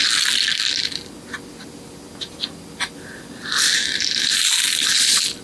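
Glossy slime being squished and worked, crackling in two spells of about a second and a half each, a few seconds apart, with small pops in between.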